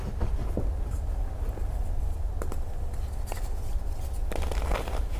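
Pieces of reformed gym chalk being squeezed and crushed in the hands: a dull low rumble of pressing with scattered small crunches, the sharpest about four and a half seconds in.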